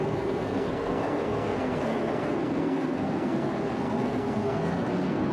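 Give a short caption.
Engines of several race trucks running on a dirt oval: a steady, loud blend of overlapping engine pitches that drift slightly up and down.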